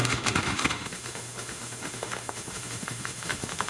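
A plastic baggie of powdered red star composition (strontium nitrate, magnalium, parlon and red gum) being shaken by hand to mix the dry ingredients. The bag gives an irregular run of crinkles and rustles that is busiest in the first second and sparser after that.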